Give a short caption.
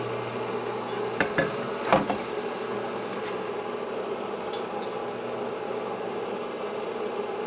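Sunnen honing machine running steadily, its stones rubbing inside the bore of a two-stroke motorcycle cylinder worked on the mandrel by hand.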